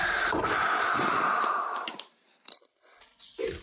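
A trading card sliding into a rigid clear plastic toploader, plastic rubbing and scraping for about two seconds, then a few light plastic clicks and taps.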